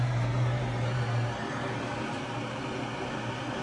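Handheld gas blowtorch flame running with a steady hiss, heating a copper pipe joint so the silver solder will melt into it.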